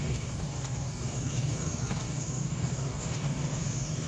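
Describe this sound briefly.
Steady low, engine-like background hum with a murmur of distant voices.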